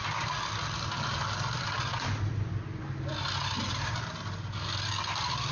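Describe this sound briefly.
Small battery-powered toy remote-control car driving on a concrete floor: its motor whirs and its wheels scrape in spurts, over a steady low hum.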